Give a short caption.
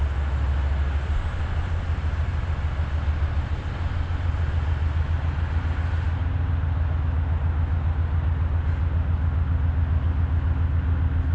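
Diesel freight locomotives running, a steady deep engine drone.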